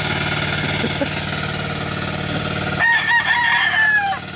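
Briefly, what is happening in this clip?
Small engine of a turtle-type (pagong) hand tiller running steadily.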